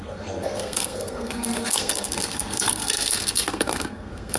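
Plastic nail-polish swatch tips clicking and rattling against one another as a fan of them is handled, a few light clicks at a time over a low room hum.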